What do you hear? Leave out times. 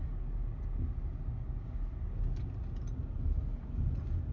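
Low, steady rumble of a car driving slowly, heard from inside the cabin.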